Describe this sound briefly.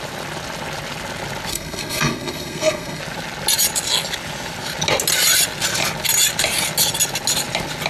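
A steel knife and fork clinking and scraping against a stainless steel skillet as chicken and vegetables are cut up in it, with a few sharp clinks. A faint steady sizzle of the stir-fry cooking runs underneath.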